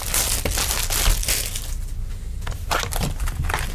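Clear plastic wrapper from a box of baseball cards crinkling as it is handled and pulled away, busiest in the first two seconds, then a few scattered crackles.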